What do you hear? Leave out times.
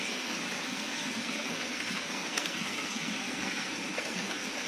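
Shallow rocky stream trickling steadily over stones and pebbles.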